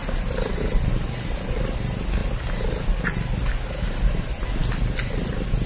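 Domestic cat purring steadily while kneading, a low fluttering rumble, with a few faint clicks a little past halfway.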